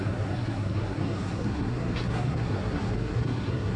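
Steady low hum of a convenience store's cooling equipment (refrigerated display cases and air conditioning), with a faint click about two seconds in.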